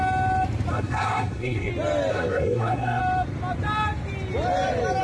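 A group of people chanting slogans in call and response: one voice calls out in long held notes and several voices answer together, over a steady low rumble.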